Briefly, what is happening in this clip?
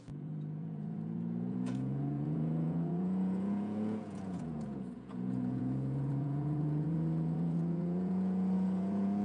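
1993 Mitsubishi 3000GT's naturally aspirated 3.0-litre V6 accelerating hard through an unbaffled, catless dual-pipe catback exhaust, heard from inside the car.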